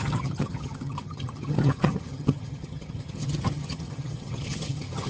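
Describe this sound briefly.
Kitchen tap water running and splashing into a stainless steel sink while cut milkfish pieces are rinsed by hand, with a few light knocks from the fish and colander being handled.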